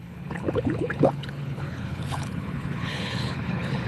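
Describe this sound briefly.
Pond water sloshing, gurgling and dripping as it is scooped up to search for tadpoles, over a steady low hum.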